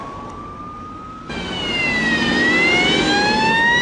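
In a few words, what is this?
fire engine siren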